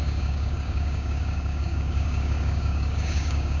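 Ram 2500 pickup's engine idling steadily, heard from inside the cab as an even low rumble.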